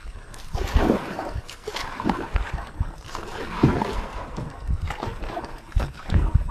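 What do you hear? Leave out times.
Kayak paddle dipping and splashing in river water, stroke after stroke.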